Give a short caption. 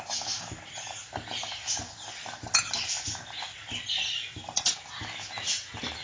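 A wooden spatula stirs thick kodo millet sweet pongal in a pressure cooker pot, with irregular clinks and knocks of a steel spoon against a steel bowl as ghee is spooned in.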